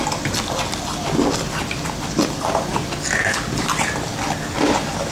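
Close-up chewing and biting of a sugar-crusted purple sweet: irregular crisp crunches and wet mouth clicks, with a few short squeaky mouth sounds.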